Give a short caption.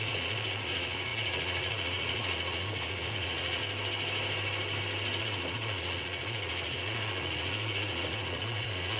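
Metal lathe running while facing a cast pulley blank: a steady motor hum with a thin high whine and hiss from the cut.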